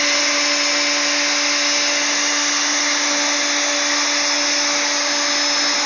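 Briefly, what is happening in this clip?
Wood router motor serving as a CNC router's spindle, running at constant speed as a small ball-nose bit carves the finishing pass of a wooden corbel. A steady whine with an even hum beneath it, unchanging throughout.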